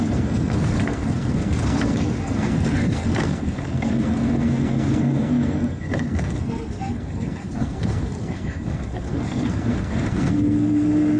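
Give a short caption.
A bus driving along a road, heard from inside by an open window.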